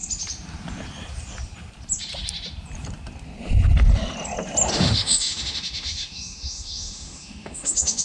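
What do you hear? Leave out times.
Wild birds chirping and calling over and over, short high calls and trills. A few knocks and thumps break in.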